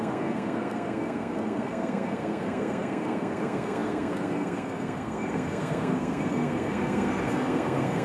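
Volvo FM 370 truck's diesel engine running steadily, with a low pitched drone that shifts slightly and grows louder near the end.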